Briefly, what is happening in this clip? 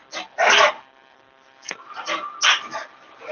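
Tajima multi-needle embroidery machine stitching out a design, running steadily.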